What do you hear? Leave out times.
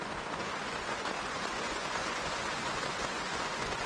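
Steady rain falling: an even hiss of rain, dense with small drop impacts.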